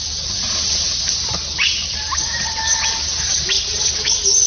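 A series of quick, high-pitched chirping squeaks that sweep up and down in pitch, starting about a second in and getting louder toward the end, over a steady high hiss.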